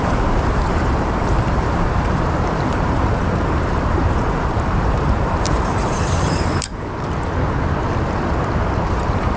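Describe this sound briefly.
River water rushing steadily, with a heavy low rumble.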